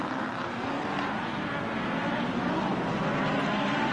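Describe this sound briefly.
Engines of a pack of midget race cars running at racing speed, several overlapping engine notes rising and falling in pitch as the cars pass.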